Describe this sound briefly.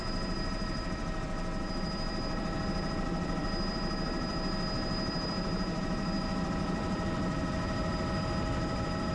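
Tour helicopter in flight, heard from on board: a steady, loud rotor and engine rumble with several constant high whining tones over it.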